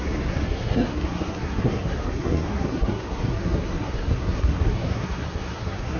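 Steady rushing background noise with a deep low rumble, swelling briefly near the end.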